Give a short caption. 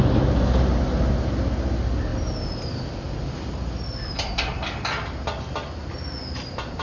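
Motor vehicles passing on a road.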